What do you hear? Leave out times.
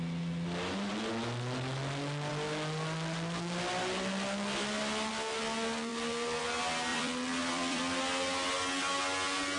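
Remapped Yamaha MT-09 inline-three engine running steadily in sixth gear on a chassis dynamometer, its speed limiter removed.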